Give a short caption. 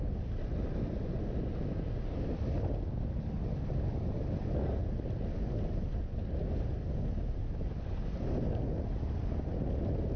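Loud, steady wind noise buffeting the microphone of a camera mounted on a hang glider, caused by the airflow over the glider in flight.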